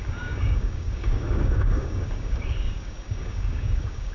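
Dragon boat under way, its crew's paddles dipping and splashing in unison, over a steady low rumble of wind on the microphone.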